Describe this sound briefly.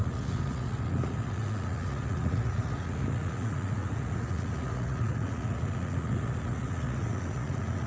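Boat engine running steadily with a low drone, with wind on the microphone.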